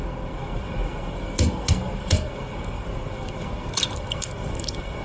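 An egg tapped three times in quick succession against the edge of a pan to crack it. A few seconds later come smaller cracking snaps as the shell is pulled open.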